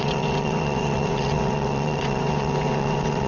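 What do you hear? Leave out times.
Paper petals and a glue tube being handled.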